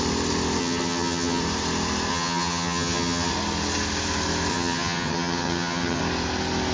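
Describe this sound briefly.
Walk-behind concrete power trowel's small engine running steadily as its rotating blades finish a freshly poured concrete slab.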